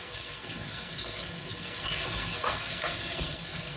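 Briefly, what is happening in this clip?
Kitchen sink tap running as an eggshell is rinsed out under it.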